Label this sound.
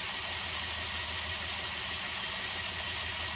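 air compressor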